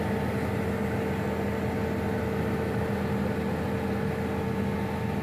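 Tractor engine running steadily at constant speed, heard from inside the cab as an even drone with a steady hum.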